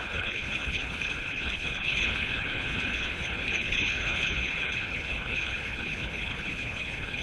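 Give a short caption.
Steady whirring hiss of a road bike in motion: tyres running on tarmac and wind on the microphone, with a low rumble underneath.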